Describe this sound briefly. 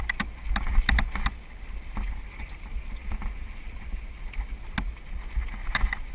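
Mountain bike riding over a dirt forest trail, recorded from a camera on the bike.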